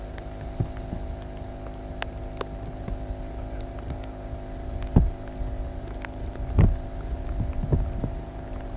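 An engine idling steadily at a constant pitch, with a few sharp knocks, the loudest about five and seven seconds in.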